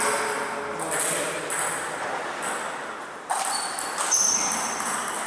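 Table tennis balls clicking off bats and tabletops during play, a run of sharp pings a fraction of a second apart.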